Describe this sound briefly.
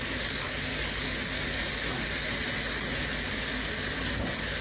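Thin slices of hanwoo beef sirloin sizzling steadily in a hot nonstick frying pan. Irregular sharp clicks and taps come throughout as chopsticks turn the meat against the pan.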